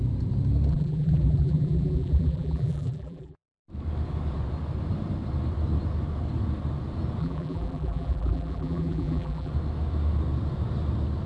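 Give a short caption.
Vehicle engine and road rumble heard from inside while driving on a highway.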